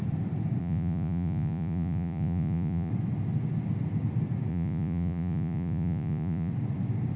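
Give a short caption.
Steady low rumble of a John Deere combine running at harvest, heard inside its cab.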